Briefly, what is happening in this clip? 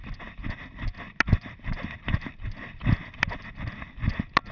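Running footsteps on a dirt and gravel trail: quick, regular footfalls, each a thud with a crunch of grit, picked up by a chest-mounted camera that bounces with every stride.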